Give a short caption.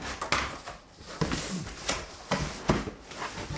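Flaps of a large corrugated cardboard box being pulled open and folded back: irregular scraping and rustling of cardboard, with some light knocks.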